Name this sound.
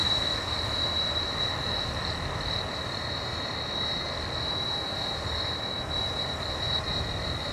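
steam locomotive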